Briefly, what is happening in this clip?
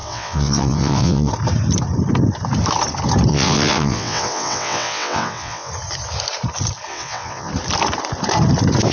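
Mountain bike rattling and thumping as it rolls over a bumpy grass-and-dirt trail.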